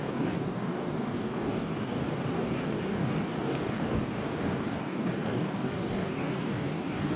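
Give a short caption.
Steady, loud background din of a busy exhibition hall: an even wash of crowd noise with no single sound standing out.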